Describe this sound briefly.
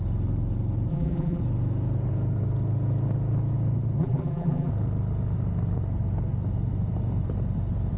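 Motorcycle engine running steadily while riding at road speed on an open highway, a low drone whose pitch rises and falls slightly with the throttle.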